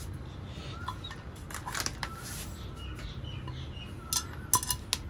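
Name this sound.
plate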